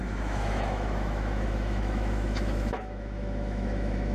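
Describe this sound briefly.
Grapple truck's engine running with the knuckle-boom loader's hydraulics working, a low rumble under a hydraulic whine whose pitch shifts as the boom and grapple are moved.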